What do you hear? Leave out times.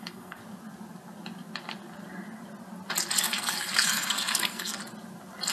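Water poured from a drinking glass into a plastic zip-top bag, faintly: a few light clicks.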